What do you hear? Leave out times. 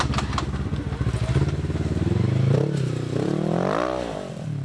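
Polaris RZR RS1's parallel-twin engine running steadily at low revs while crawling down a rock ledge, with a few knocks of tyres and chassis on rock.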